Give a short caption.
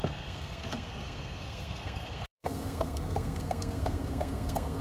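Low rumble inside a car cabin while driving through a burning forest.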